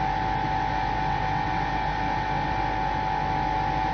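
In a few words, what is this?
machine hum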